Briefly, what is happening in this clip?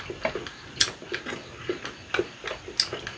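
Close-up chewing of battered Korean fried food (twigim), with several sharp, crackly crunches of the batter and soft mouth sounds in between.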